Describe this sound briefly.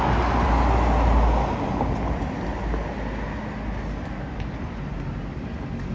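Road noise of a moving vehicle: a steady rumble and hiss.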